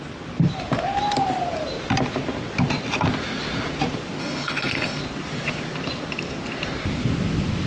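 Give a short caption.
Hand tools and metal parts being handled during engine-bay disassembly.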